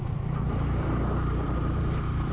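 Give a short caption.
Yamaha MT-15 motorcycle's single-cylinder engine running steadily under way, with road and wind noise.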